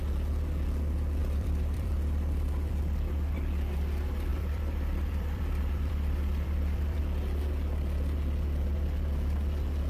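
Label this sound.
diesel engine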